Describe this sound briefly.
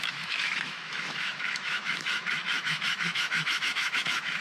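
Hand saw cutting through a wooden branch in rapid back-and-forth strokes.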